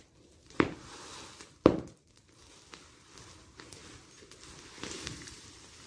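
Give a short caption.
Dry stalks and leaves rustling and crackling as a rake drags and pushes them into a smouldering brush fire.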